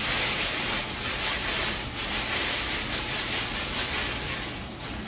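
Disposable plastic gloves rustling and crinkling while ground turkey mixture is rolled into meatballs by hand, a soft uneven rustle that is a little louder in the first two seconds.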